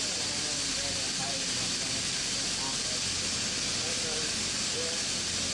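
Steady, unbroken hiss of shearing-shed machinery running: electric shearing handpieces at work on Angora goats and a large fan blowing. Faint voices can be heard under it.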